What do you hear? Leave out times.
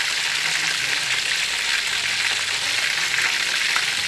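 Chicken pieces frying in hot oil in a pan: a steady sizzle with a few small pops.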